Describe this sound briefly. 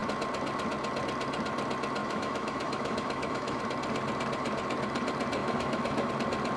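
Brother CS6000i sewing machine stitching a one-step buttonhole with its automatic buttonhole foot.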